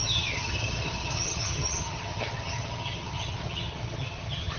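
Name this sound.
fountain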